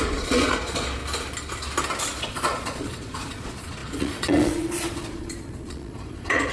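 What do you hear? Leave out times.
Two-post car lift being worked: scattered metallic clanks and clicks.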